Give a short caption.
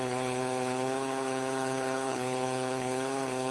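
Two-stroke chainsaw with an extra-long bar running at full throttle, milling lengthwise through a eucalyptus hardwood log along a guide rail, with a chain whose teeth are filed down to their minimum.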